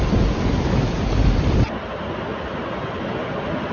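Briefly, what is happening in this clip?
Tornado winds rushing and buffeting a phone microphone, a loud rumbling noise with heavy low-end.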